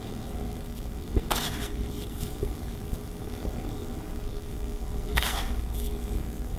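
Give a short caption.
Cinnamon sugar sprinkled by hand over biscuit dough in a metal Bundt pan.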